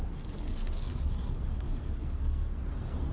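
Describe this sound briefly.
Outdoor city street ambience: a steady low rumble.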